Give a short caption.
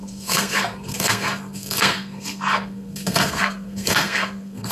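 An onion being peeled by hand: its dry, papery skin crackles and tears in many short, irregular bursts, with light knocks against a plastic cutting board. A steady low hum runs underneath.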